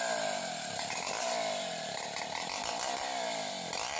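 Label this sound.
chainsaw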